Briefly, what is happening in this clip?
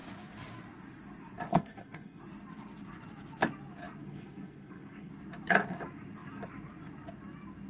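Kitchen knife knocking and tapping on a wooden cutting board as needlefish are cut and handled.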